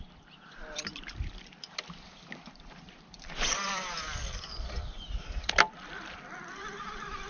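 An animal's wavering cry, falling in pitch, about three seconds in, over scattered light clicks and knocks, with one sharp click shortly after the cry.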